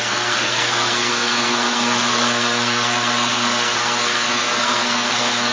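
Large electric floor fan with a metal grille running steadily: an even rush of moving air with a low, steady motor hum.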